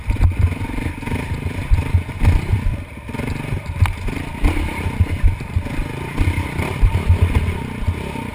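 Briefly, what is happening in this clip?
Enduro dirt bike engine running as the bike rides over a rocky trail, with frequent thumps and clatter as it jolts over the rocks.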